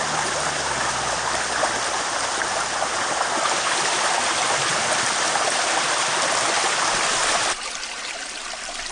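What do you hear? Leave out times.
A shallow rocky creek running, a steady rush of water.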